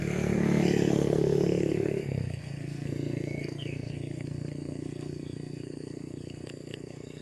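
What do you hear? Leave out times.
A motor vehicle passing on the nearby road.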